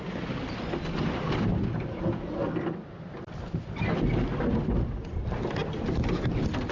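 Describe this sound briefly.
Branches and brush scraping and knocking along the hull of a canoe carried overhead, with footsteps crashing through dry brush, as an irregular run of rustles and knocks.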